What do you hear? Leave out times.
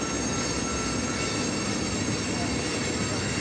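Double-stack container freight train rolling past, with the steady running noise of its wheels and cars on the rails. A few short, faint high-pitched wheel squeals come and go.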